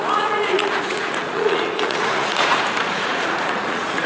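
Ice hockey play in a rink: skates scraping the ice and a few sharp clacks of sticks and puck, with drawn-out shouted calls from voices on or around the ice.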